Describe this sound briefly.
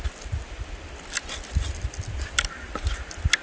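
Small knife slicing black bear heart on a wooden plank, with short clicks as the blade taps the wood, under a low rumble of wind on the microphone.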